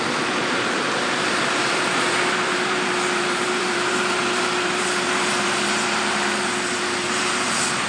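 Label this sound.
tractor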